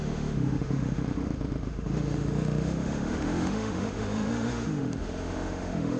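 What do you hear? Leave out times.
Honda CRF450X single-cylinder four-stroke dirt bike engine heard from on the bike, repeatedly revving up and easing off as it is ridden along a dirt trail.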